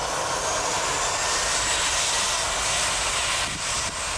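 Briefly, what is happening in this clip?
Boeing 737 twin CFM56 turbofan engines running as the jet moves along the runway: a steady engine roar and whine.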